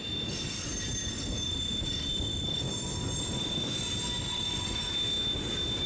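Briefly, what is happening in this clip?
Freight cars (tank cars and covered hoppers) rolling slowly past, the wheels rumbling on the rails while the flanges squeal.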